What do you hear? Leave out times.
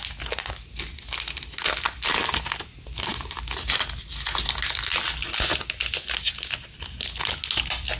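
Foil booster pack wrapper of a Pokémon trading card pack being crinkled and torn open, a dense run of sharp crackles.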